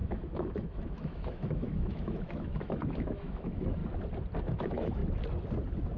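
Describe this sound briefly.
Choppy sea slapping and splashing against the hull of an open pirogue in rough water, with irregular knocks from the chop and wind buffeting the microphone.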